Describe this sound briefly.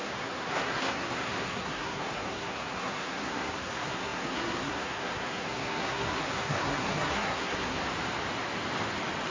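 Sea surf washing on the shore.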